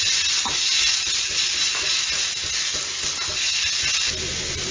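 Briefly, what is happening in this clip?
Oil and chopped bits of food sizzling in a ceramic-coated griddle pan, stirred with a silicone spatula.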